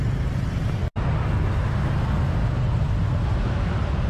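Steady rumble of dense motorbike and car traffic, heard from a motorbike riding in the thick of it. The sound cuts out for an instant about a second in.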